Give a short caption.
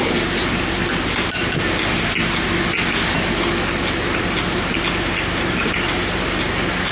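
Close-up eating sounds: a man chewing a mouthful of thick ramen noodles, with scattered small wet clicks.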